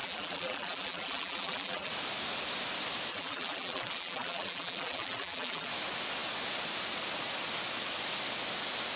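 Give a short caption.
Whitewater of a fast mountain river rushing over rocks in rapids: a steady, even rush of water without pause.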